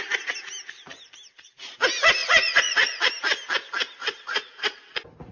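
A high-pitched, squeaky giggling laugh: a rapid run of short squeals that each rise and fall in pitch, about five a second. It grows loudest about two seconds in and stops about five seconds in.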